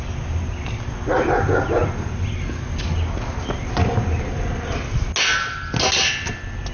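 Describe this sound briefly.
Stunt scooter hitting a steel grind rail.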